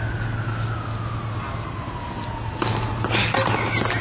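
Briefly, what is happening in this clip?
A siren wailing.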